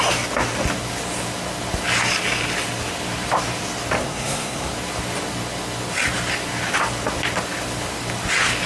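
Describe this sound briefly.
Glossy photobook pages being turned and handled: scattered short paper rustles and light taps at irregular intervals.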